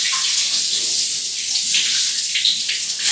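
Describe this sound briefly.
Kitchen tap running steadily.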